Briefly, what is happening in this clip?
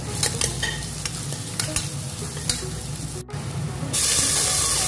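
Sliced onions and garlic sizzling in hot oil in a stainless steel pressure cooker pot while a spatula stirs them, with small scraping clicks against the metal.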